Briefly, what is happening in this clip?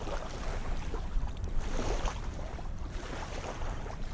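Wind buffeting the microphone in an uneven low rumble, with irregular swells and scrapes of rustling noise.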